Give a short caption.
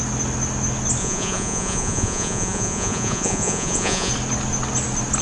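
Insects chirping outdoors.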